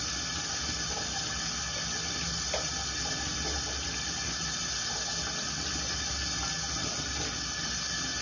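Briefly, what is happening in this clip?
Water running steadily from a bathroom tap, an even rushing hiss.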